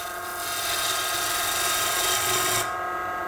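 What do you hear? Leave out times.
Record Power Coronet Herald wood lathe running, with a spindle roughing gouge cutting a spinning spindle blank: a steady motor hum under the hiss and rasp of shavings coming off the wood.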